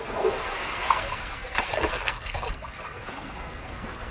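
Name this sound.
water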